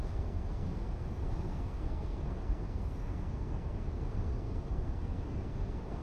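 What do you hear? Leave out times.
Steady low rumbling noise.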